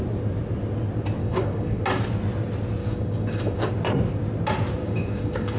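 Kitchen clatter of utensils and dishes: a handful of sharp knocks and clinks, the loudest about two seconds in, over a steady hum.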